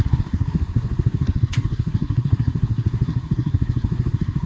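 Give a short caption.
ATV (four-wheeler) engine running.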